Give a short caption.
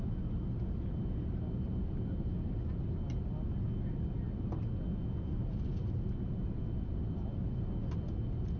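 Steady cabin noise of a Boeing 747-400 in flight: an even, deep rumble of its four turbofan engines and the airflow over the fuselage, with a faint thin whine above it.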